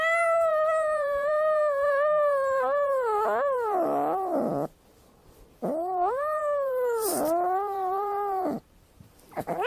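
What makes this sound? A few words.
cat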